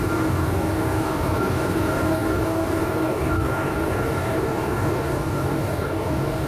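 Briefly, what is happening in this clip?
Diesel tractor engine working steadily under load while pulling a plough through stubble, with a steady whine over the engine noise.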